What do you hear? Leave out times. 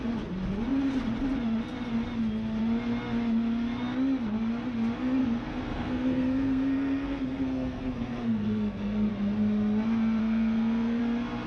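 Ford Fiesta Mk6 Super1600 rallycross car's 1.6-litre four-cylinder engine at racing revs, heard inside the cabin. Its pitch rises and falls continuously with gear changes and braking.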